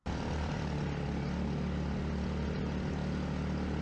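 The mini boat's 212cc 6.5 hp single-cylinder engine, driving an inboard surface drive, running steadily at speed. The sound starts suddenly a moment in.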